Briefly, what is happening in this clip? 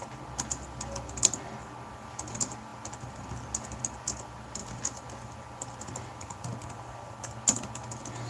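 Typing on a keyboard: faint irregular clicks of keys coming in quick runs with short pauses, over a low steady hum.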